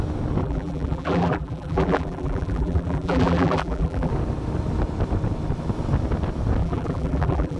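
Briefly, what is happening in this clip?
Aprilia RS4 125's single-cylinder four-stroke engine running at a steady cruising speed under heavy wind rush on the microphone. Short rushes of noise rise and fade a few times over it.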